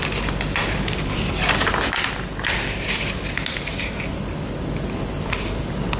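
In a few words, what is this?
paper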